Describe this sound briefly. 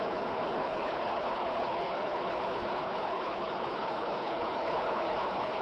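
Harrier jump jet hovering, its Rolls-Royce Pegasus turbofan running with loud, steady jet noise that holds level throughout.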